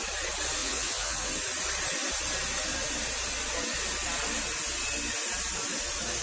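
Electric motor of a beach-cleaning machine driving its rake conveyor, running with a loud, steady whirring hiss over a low hum.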